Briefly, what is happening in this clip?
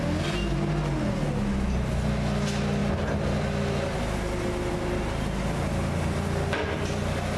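Winery crush-pad machinery running steadily while a half-ton grape bin is tipped into the hopper on a lift, its motor pitch drifting slowly up and down.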